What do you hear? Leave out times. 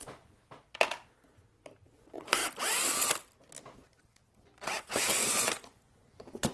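Cordless drill-driver with a Phillips bit spinning in about five short runs, its pitch rising and falling as it speeds up and slows, backing out the screws that hold the air intake on a two-stroke leaf blower. Light clicks of screws and plastic parts come between the runs.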